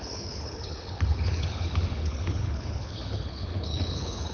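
Basketball bouncing on the court during play, a handful of sharp bounces with the loudest about a second in, mixed with short high squeaks of shoes on the floor.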